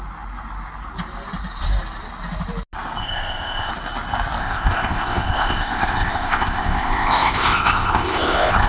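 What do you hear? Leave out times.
Mercedes-Benz W124 coupés running at low speed along a gravel lane, with engine rumble and tyre noise.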